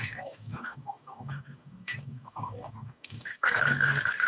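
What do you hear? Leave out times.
Water from a small pump-fed cement tabletop fountain trickling and splashing into its basin, in two steady stretches that each start and stop abruptly, with a single sharp click in the gap between them.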